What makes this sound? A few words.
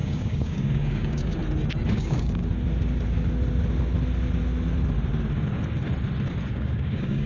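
car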